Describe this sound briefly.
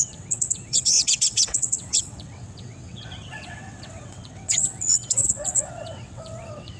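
Orange-headed thrush singing.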